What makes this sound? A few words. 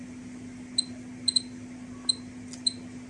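dosimeter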